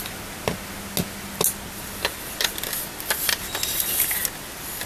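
Sharp plastic clicks and taps from a plastic Chocobo alarm clock being handled, with its reset button on the back pressed, followed by a stretch of rubbing and rustling about three to four seconds in as the clock is turned round in the hands.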